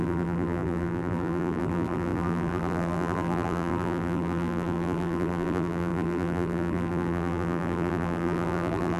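Steady driving noise of a car moving at road speed, heard inside the cabin.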